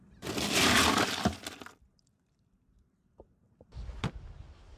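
Ice cubes in a cooler clattering and crunching for about a second and a half as a beer can is moved through the ice. About four seconds in, a single sharp knock as the plastic cooler lid is shut.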